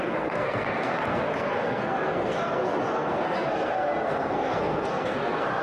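Basketball being dribbled on a hardwood gym floor, heard under the steady chatter of a crowd of spectators echoing in a large gymnasium.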